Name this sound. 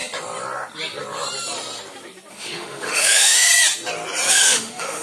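pig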